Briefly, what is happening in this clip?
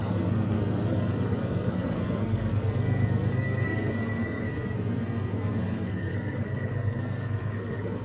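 Diesel freight locomotives working a heavy double-stack container train around the tight Tehachapi Loop curve: a steady deep engine drone, with thin high-pitched wheel squeals coming and going.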